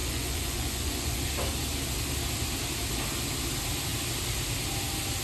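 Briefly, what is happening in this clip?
NCS/Ryko Radius touch-free car wash spraying foam and water over a car from its overhead gantry: a steady hiss of spray.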